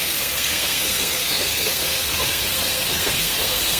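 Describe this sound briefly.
Fully automatic four-head crown capper running.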